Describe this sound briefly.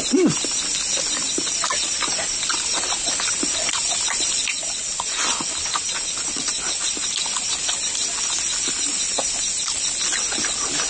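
Close-up mouth sounds of eating pig trotter by hand: chewing, lip-smacking and sucking meat off the bone, in scattered short smacks and clicks.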